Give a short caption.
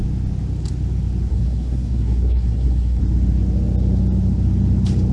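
Steady low engine rumble with a hum-like drone, slowly growing a little louder, with a couple of faint light ticks.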